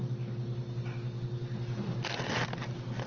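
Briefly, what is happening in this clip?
Gloved hands laying processed cheese slices onto a stainless-steel tray of steamed rice cake, with soft handling rustles and a few brief louder scuffs.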